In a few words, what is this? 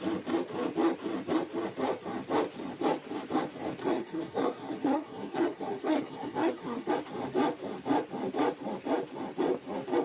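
handsaw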